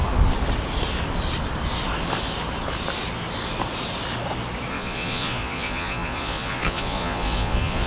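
Mute swan cygnets peeping, with short high calls repeated throughout. A single sharp click comes late on.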